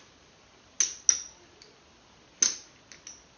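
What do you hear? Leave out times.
Casino chips clicking against each other as they are counted and stacked by hand.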